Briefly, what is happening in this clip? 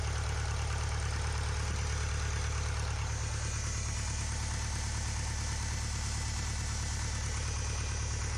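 1968 Case 580CK tractor's four-cylinder Case 188 diesel engine running steadily on its own, its first run in nearly 20 years after a long fuel-starvation starting problem.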